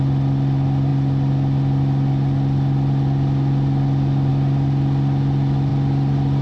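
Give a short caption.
Aerobatic plane's piston engine and propeller heard from inside the cockpit: a loud, steady drone at unchanging power, with air noise over the canopy.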